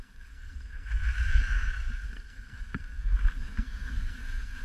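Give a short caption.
Skis running on packed snow.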